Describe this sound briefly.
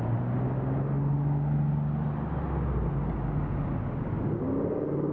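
Sports car engines accelerating past one after another, each note rising through the gears and falling away as the car passes; the first is the Spyker C8 Aileron's Audi V8 pulling away.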